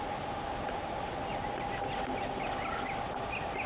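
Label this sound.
mockingbird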